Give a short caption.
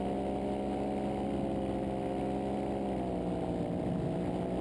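Paramotor trike engine and propeller running, the pitch drifting gently up and down with the throttle.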